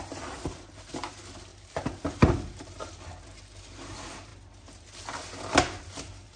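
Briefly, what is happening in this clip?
Thin plastic disposable gloves crinkling as they are worked over the hands.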